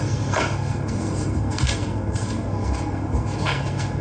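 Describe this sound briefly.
Metal cookie cutter pressing through rolled sablé dough onto parchment paper.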